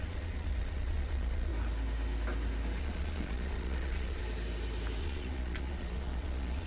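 A vehicle engine idling with a steady deep rumble, with a few faint clicks over it.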